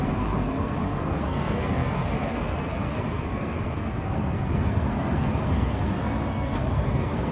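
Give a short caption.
Road traffic passing on a wet road.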